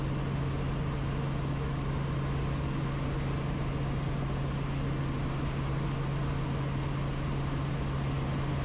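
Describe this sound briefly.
Light helicopter in steady flight, heard from inside the cabin: a loud, unchanging drone of engine and rotors with a strong low hum.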